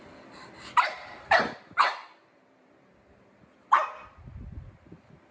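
Pug barking: three quick barks in a row about half a second in, then a pause and a fourth bark a little after the middle.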